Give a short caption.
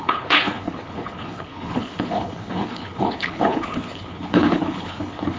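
Close-up eating sounds of two people eating rice and curry by hand: chewing and lip smacking, with wet squishing as fingers mix rice on the plates.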